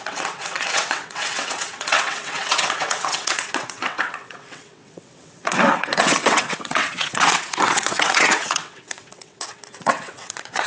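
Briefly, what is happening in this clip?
Plastic water bottle crinkling and crunching as small dogs bite and bat it, in irregular bursts.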